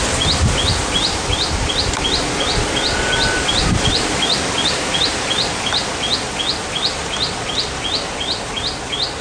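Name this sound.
bird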